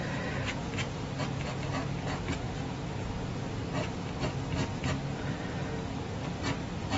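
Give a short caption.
Pencil sketching on paper: faint, irregular scratchy strokes, some short and some drawn out, over a low steady hum.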